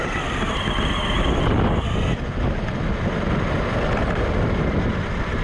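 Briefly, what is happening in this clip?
Traxxas Sledge RC truck driving on asphalt, heard from a camera mounted on it: heavy rumble from tyres and wind on the microphone, with the brushless motor's whine rising and falling repeatedly as the throttle is worked.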